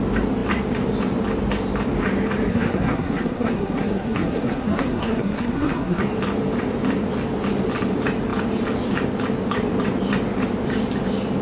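Small Phillips screwdriver turned by hand in a screw, making a run of faint clicks, about three or four a second, over a low steady hum.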